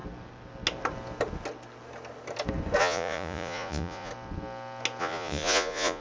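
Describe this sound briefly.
Scattered clicks and small rattles of a VCR tape-transport mechanism's levers, gears and motor pulley being pushed and turned by hand.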